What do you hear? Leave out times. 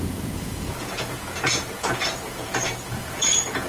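Lock and latch of a heavy steel vault door being worked by hand.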